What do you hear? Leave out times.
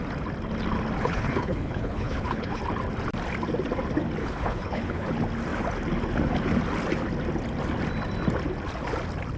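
Water lapping against a kayak hull.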